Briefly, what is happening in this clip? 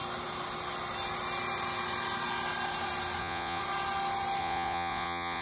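DeWalt wood router running steadily.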